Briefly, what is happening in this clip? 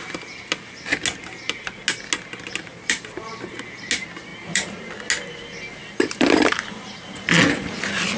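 Side cutters snipping off the protruding leads of newly soldered rectifier diodes on a power-supply circuit board: a string of a dozen or so sharp clicks.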